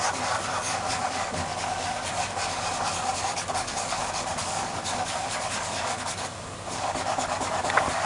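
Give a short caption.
Fingertips rubbing soft pastel into textured pastel paper to blend it, a dry scratchy rubbing that goes on in steady strokes, with a few brief pauses.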